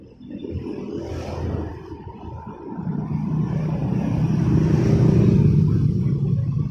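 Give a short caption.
Road traffic.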